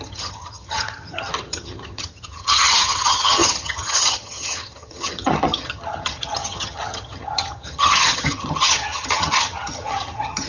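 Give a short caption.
Close-miked eating.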